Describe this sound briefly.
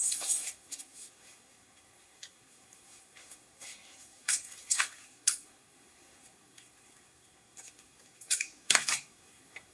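Hands working white tulle net and non-woven bouquet fabric: a few short, sharp rustles and crinkles spread through an otherwise quiet stretch.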